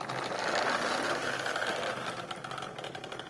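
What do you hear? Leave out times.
Model railway diesel locomotive running past on the track, its small electric motor whirring with a rapid run of clicks from the wheels over the rail joints.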